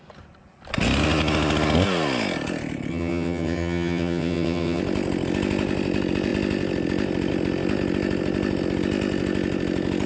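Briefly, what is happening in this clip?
Two-stroke chainsaw running.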